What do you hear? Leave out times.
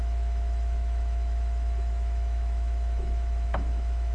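Steady low electrical mains hum with a faint steady higher tone and hiss over it, picked up in the recording chain.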